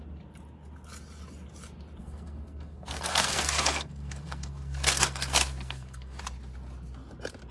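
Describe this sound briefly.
Paper takeout bag and foil-lined sandwich bag rustling, crinkling and tearing as the food is unwrapped.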